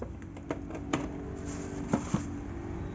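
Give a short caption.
Thin plastic wrapping crinkling and rustling as a plastic first-aid box is pulled out of it, with a few sharp clicks and knocks of plastic and cardboard being handled. A steady low hum sits underneath.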